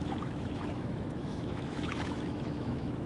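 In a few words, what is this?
electric motor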